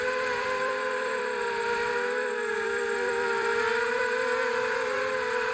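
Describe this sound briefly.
FPV quadcopter's electric motors and propellers, heard from its onboard camera: a continuous whine of several tones together.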